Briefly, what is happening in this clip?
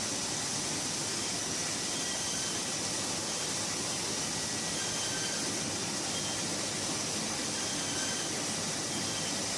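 Codimag Viva 340 label printing press running steadily: a continuous mechanical din with a steady high whine.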